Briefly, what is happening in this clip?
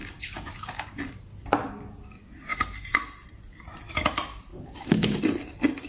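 Chunks of hard clear ice being bitten and crunched, a run of sharp, uneven cracks and crackles. Between bites, ice chunks clink and scrape against one another in a plastic bowl as more are picked out by hand.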